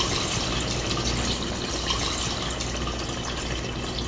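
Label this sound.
pouring liquid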